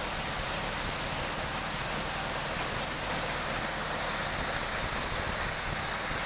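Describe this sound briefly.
Motorised corn sheller running steadily under load: its small engine drones while the threshing drum strips the cobs, and a steady stream of shelled corn kernels pours out of the chute with a hiss.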